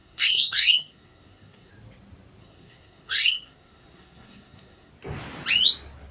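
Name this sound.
canary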